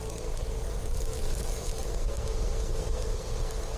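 Electric arc welding on a steel pipe fence rail and post: a steady crackling sizzle from the arc, over a low, even hum.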